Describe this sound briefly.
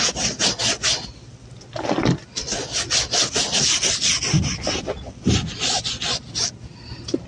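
Stiff hand brush scrubbing soapy cleaner into a car back seat's cloth upholstery.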